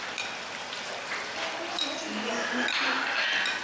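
Tableware clinking: a metal ladle and cutlery knocking against plates and the hot pot, three sharp clinks, the loudest about three seconds in.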